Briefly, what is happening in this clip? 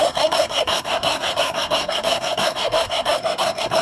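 Coping saw cutting out the waste between dovetail kerfs in a hardwood board, with fast short strokes.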